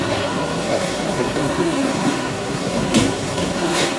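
Steady hum and hiss of kitchen ventilation, with a single sharp knock about three seconds in.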